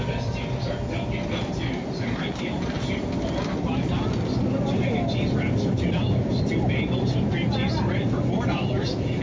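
Supermarket ambience: indistinct voices over a steady low hum from refrigerated display cases, growing a little louder about halfway through.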